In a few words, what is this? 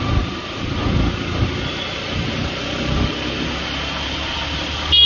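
motorcycle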